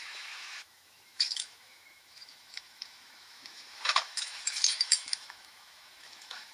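Car keys jangling and clinking, with knocks and rattles of handling, in irregular clusters about one and a half seconds in and again around four to five seconds in. A short steady hiss opens it.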